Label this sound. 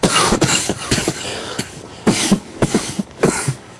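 cough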